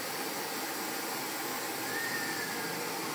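Homebuilt gantry CNC router running, a steady even rushing machine noise, with a faint short whine about two seconds in.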